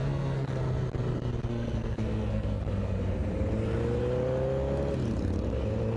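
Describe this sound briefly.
Motorcycle engine under way, its pitch rising under acceleration and falling as the throttle eases several times.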